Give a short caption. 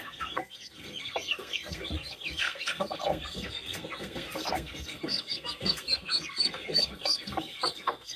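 Newly hatched chicks peeping continuously in fast, high chirps, with a broody hen clucking low among them.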